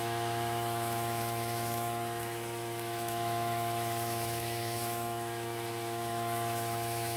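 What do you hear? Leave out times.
Backpack brush cutter's small petrol engine running steadily at cutting speed.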